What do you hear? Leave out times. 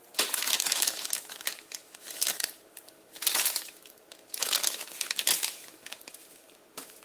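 Food packaging crinkling and rustling as it is handled: a plastic bag of noodles, a plastic deli container and a large bag of frozen dumplings.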